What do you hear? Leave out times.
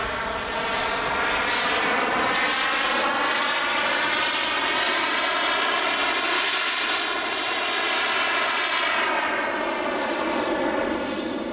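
Model gas-turbine engine of a thrust-vectored RC jet running in flight, a whine whose pitch rises and falls as the jet moves about.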